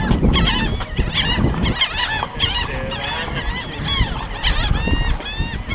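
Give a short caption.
A flock of seabirds calling over and over around the boat, many short squawking calls overlapping, over a low uneven rumble.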